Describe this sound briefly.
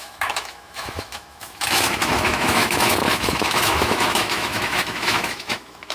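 Crinkling of a large plastic chip bag and tortilla chips rustling as a hand pulls them out and drops them onto plates.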